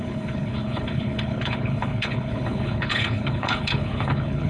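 Light clicks and taps of multimeter test probes against a radio's circuit board, a few in quick succession about three to four seconds in, over a steady low hum.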